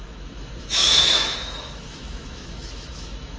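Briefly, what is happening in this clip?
Steady low rumble of room noise.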